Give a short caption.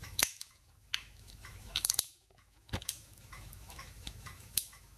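Small plastic button housing being pried apart at its seam: scattered faint clicks and cracks of plastic.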